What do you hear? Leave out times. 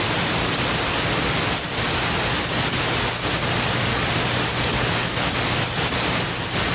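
A dog whining softly, a string of short high-pitched squeaks throughout.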